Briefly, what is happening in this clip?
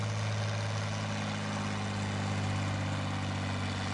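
Oliver 1800 tractor's six-cylinder engine running hard as it pulls a weight-transfer sled.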